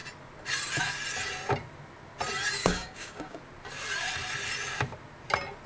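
Kitchen knives sliding in and out of the slots of a metal knife block: three long scraping swishes of steel blade against slot, each ending in a sharp click as the knife seats, with a few more clicks near the end.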